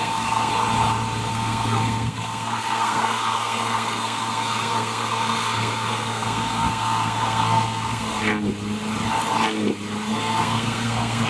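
Electrical arc on a 7,200-volt demonstration line, drawn to the tip of an insulated stick, giving a steady buzz with hiss. Two sharp snaps come about nine and eleven seconds in.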